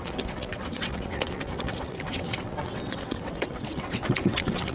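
Close-miked chewing of momo dumplings, wet mouth clicks and smacks scattered throughout, with a sharp click about three and a half seconds in and a few more near the end.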